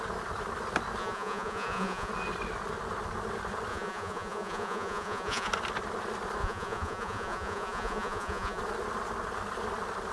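Steady hum of many honeybees flying and crowding at a hive entrance fitted with a pollen trap. A couple of faint clicks sound about half a second in and near the middle.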